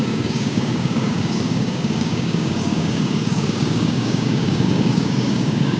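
Outdoor ambience: a steady low rumble like distant engine or traffic noise, with faint high rising chirps repeating about once a second.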